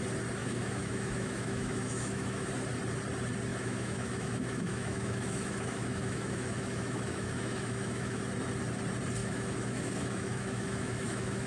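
Steady room hum from a running appliance or fan, with a constant low drone, a faint high whine and a few soft ticks.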